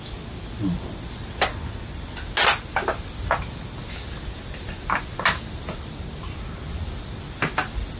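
A steady high-pitched insect drone runs under a scatter of sharp clicks and crackles from a plastic water bottle being handled. The loudest click comes about two and a half seconds in.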